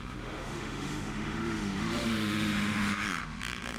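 Kawasaki KX250 motocross bike's engine revving on a dirt track, its pitch climbing and dropping several times as the rider works the throttle, loudest about two and a half seconds in.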